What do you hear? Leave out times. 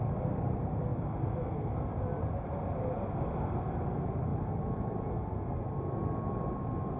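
Steady traffic din of idling and creeping cars and motorcycles in a slow jam.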